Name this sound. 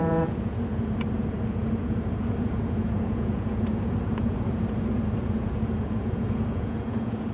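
ship horn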